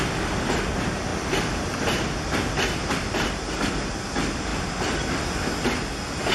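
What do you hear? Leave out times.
New York City subway train running on elevated steel track, its wheels clattering over rail joints and switches in a steady clickety-clack.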